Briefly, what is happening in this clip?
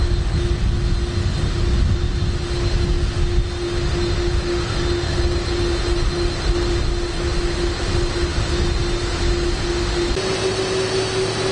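Lockheed C-5M Super Galaxy's four General Electric CF6 turbofans running steadily as the aircraft taxis, a deep rumble under a constant whine.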